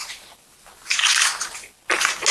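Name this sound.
kitten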